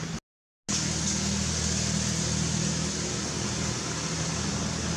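Steady low hum of a running engine under an even hiss. It cuts out completely for about half a second shortly after the start, then resumes unchanged.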